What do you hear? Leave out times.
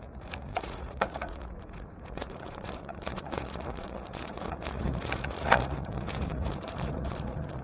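Wind rushing over the microphone and low road rumble from riding a bicycle.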